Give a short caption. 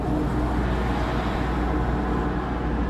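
A vehicle going by.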